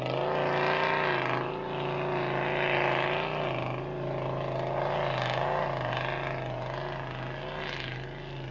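Toyota Land Cruiser ute engine working at full throttle up a soft sand dune track, its revs wavering up and down as the tyres dig and slip, fading slowly as it pulls away.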